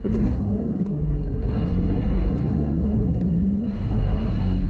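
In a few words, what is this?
jet ski engine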